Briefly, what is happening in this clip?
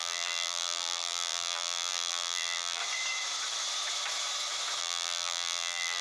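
Large sawmill band saw cutting lengthwise through a mahogany log, making a steady, unbroken sawing noise as the blade runs through the wood.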